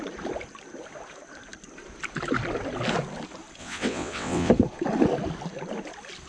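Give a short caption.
Paddle strokes in river water beside a small boat.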